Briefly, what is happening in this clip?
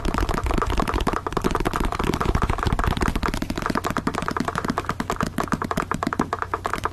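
Fast fingertip tapping on a small black plastic device. Several tapping tracks are layered over each other into a dense, continuous clatter with no pauses.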